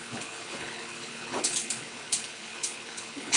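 Scattered faint clicks and light knocks over a steady hum, with a short louder burst of rustling noise near the end.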